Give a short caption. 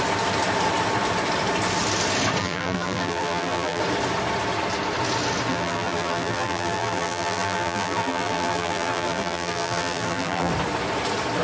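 Gildemeister AS20 multispindle automatic lathe running a machining cycle, with coolant splashing.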